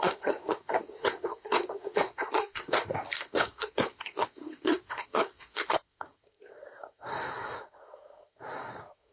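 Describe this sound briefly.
A person eating instant ramen noodles up close.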